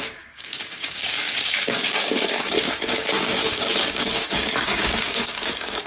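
Clear plastic bags of diamond painting drills crinkling as they are handled, pulled from an outer bag and laid down, with the small resin drills clicking inside. There is a short pause about half a second in.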